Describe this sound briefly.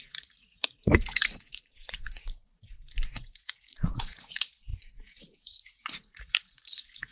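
Slime being squished and stretched by hand: an irregular stream of wet clicks, crackles and pops.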